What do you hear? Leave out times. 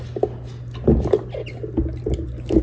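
A large dog chewing and mouthing a toy: irregular clicks, taps and gnawing sounds.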